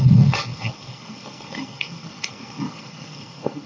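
Water poured from a plastic jerrycan over hands, heard as a short low splash at the start. It is followed by a few faint, scattered clicks of spoons on plastic plates.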